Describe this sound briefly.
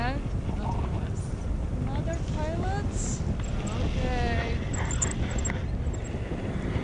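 Airflow buffeting the microphone of a handheld action camera in flight under a tandem paraglider: a steady low rushing with short snatches of voices over it.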